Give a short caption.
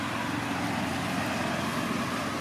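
Steady road traffic noise, swelling and fading as vehicles pass.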